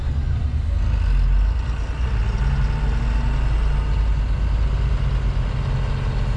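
Tata tipper truck's diesel engine running under way, heard from inside the cab, its revs rising twice as the truck picks up speed.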